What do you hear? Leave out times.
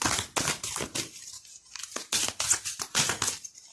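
A deck of tarot cards being shuffled by hand: a quick, uneven run of papery card slaps and rustles, with short pauses between handfuls.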